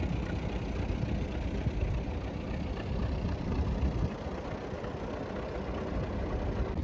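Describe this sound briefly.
Vintage tractor engine running steadily.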